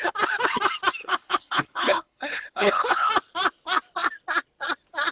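Laughter breaking into a fast run of short bursts, about three or four a second, getting shorter and fainter near the end.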